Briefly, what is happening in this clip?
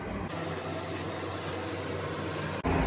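A hammer tapping on a truck radiator's metal top tank around the filler neck.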